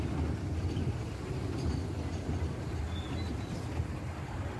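Steady rumble of a kiddie ride's motorbike cars rolling on their circular rail track, heard from aboard the ride, with a couple of brief faint squeaks.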